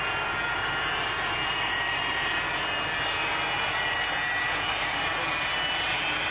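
Airliner engines running steadily: a rushing noise with a high whine over it, slowly growing louder.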